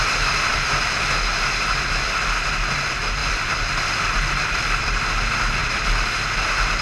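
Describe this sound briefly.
Motorcycle cruising at a steady speed.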